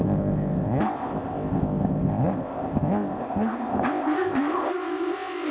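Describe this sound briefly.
Porsche 997 GT3 Cup race car's flat-six engine idling with a steady note.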